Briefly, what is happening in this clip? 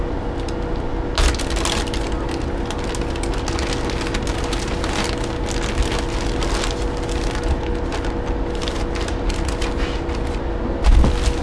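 Plastic bag crinkling and rustling as a jersey is handled and drawn out of its packaging.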